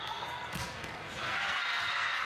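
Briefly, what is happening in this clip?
Indoor volleyball rally in a large hall: the ball being struck in sharp smacks, sneakers squeaking on the court in quick rising squeals, and players and spectators calling out throughout.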